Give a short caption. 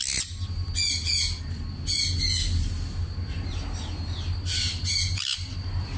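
Sun conures screeching.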